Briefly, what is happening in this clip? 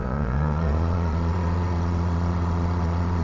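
Grob G109B motor glider's FADEC-controlled 100 hp Rotax 912 engine and constant-speed MT propeller, heard from inside the cockpit at takeoff.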